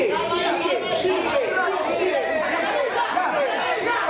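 Overlapping chatter: several people talking at once, with no single voice standing out.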